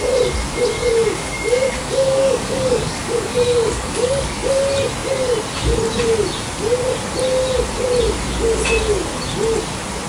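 A dove cooing in the background: a long run of low, repeated rising-and-falling coos that stops about nine and a half seconds in, with faint small-bird chirps above it.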